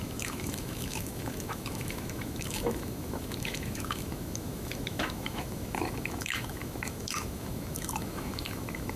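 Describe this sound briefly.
Close-miked chewing and mouth sounds of a person eating curry rice, with frequent soft clicks and a few sharper clinks of a spoon against a ceramic plate.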